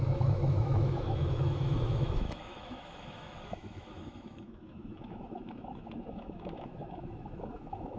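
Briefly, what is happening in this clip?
Muffled underwater sound of a person breathing through a snorkel.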